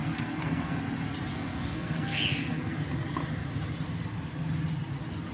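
Steady low background hum, with a single short bird-like chirp about two and a half seconds in.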